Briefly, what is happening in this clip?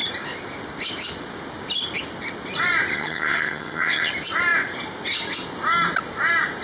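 Rainbow lorikeets calling: short chirps in quick runs of three or four, mixed with sharp, high screeches.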